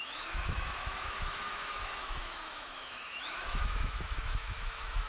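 Electric drill spinning a twisted-wire brush inside a cast-iron transmission housing compartment, the bristles scrubbing and knocking against the casting. The motor's whine dips in pitch twice and recovers, and the sound cuts off suddenly near the end.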